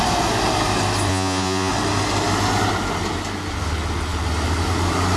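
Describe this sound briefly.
Small crawler bulldozer's diesel engine running under load.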